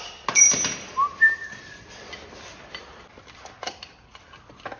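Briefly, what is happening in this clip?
Steel gear parts from a Centurion tank starter motor's gearbox clinking and ringing as they are handled during disassembly.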